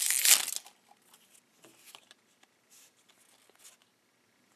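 Foil booster-pack wrapper crinkling loudly as it is torn open, stopping under a second in; after that, only faint rustles and light taps of trading cards being handled.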